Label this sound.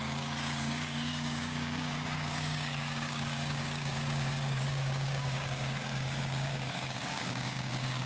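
monster truck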